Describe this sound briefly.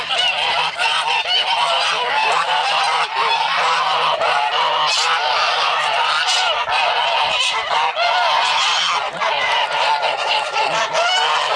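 A flock of domestic geese honking without a break, many calls overlapping.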